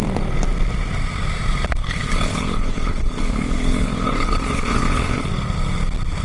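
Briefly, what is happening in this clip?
Motorcycle engine running on the move, with heavy wind rumble on the microphone.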